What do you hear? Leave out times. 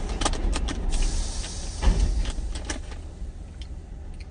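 Steady low rumble of a truck cab.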